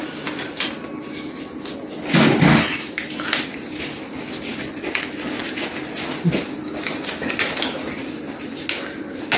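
Small clicks and faint paper sounds of fingers picking at a sticker to peel it off its paper backing, with one louder short bump about two and a half seconds in.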